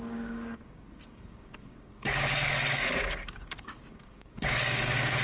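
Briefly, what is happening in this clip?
1998 Shoptask XMTC Gold lathe-mill combo running, its motor and spindle turning the 3-jaw chuck with a steady low hum.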